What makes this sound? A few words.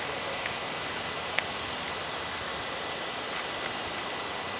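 bird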